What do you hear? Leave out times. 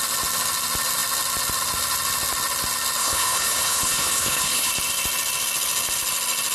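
Laser engraving machine working on a sterling silver belt buckle: a steady machine hum with several high whining tones over it and a dense patter of fine ticks.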